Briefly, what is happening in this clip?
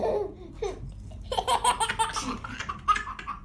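A baby laughing in four bursts of giggles.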